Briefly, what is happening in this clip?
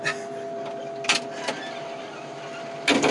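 Hydraulic grapple loader running steadily, a constant mechanical whine held at one pitch. A few light clicks.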